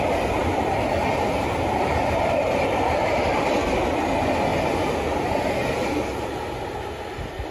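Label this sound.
steam train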